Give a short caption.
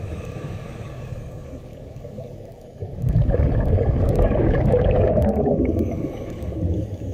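Scuba diver breathing through a regulator underwater.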